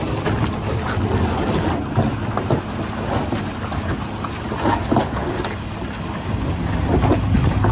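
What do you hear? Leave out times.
Mack LR rear-loader garbage truck idling steadily, with sharp clanks from carts and hopper hardware.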